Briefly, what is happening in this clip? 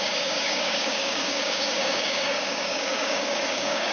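Passenger train running, heard from an open carriage window: a loud, steady noise of wheels on rails and rattling carriages.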